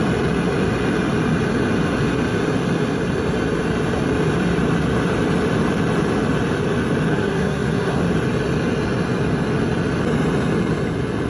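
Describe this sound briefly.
Gas torch flame burning with a steady rushing noise, briefly quieter a few times, as aluminium filler rod is melted into a puncture in an aluminium refrigerator freezer cooling coil.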